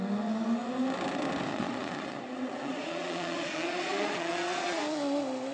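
Turbocharged drag cars, one a Toyota Celica with a 3RZ turbo four-cylinder, revving hard on the start line and then launching down the strip. The engine pitch climbs as they pull away.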